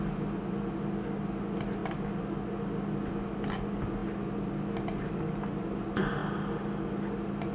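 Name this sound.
computer keyboard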